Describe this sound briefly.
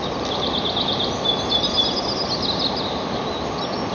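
Bald eagle calling in several short bouts of rapid, high-pitched chirping notes over a steady background hiss.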